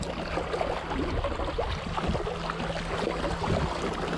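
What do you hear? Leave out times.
Small sea waves lapping and splashing against breakwater rocks.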